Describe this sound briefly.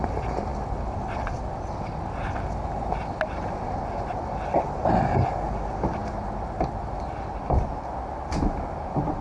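A quick run of about six sharp raps at a front door, over a steady background drone with scattered single knocks.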